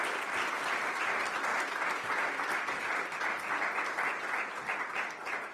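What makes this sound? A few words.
applause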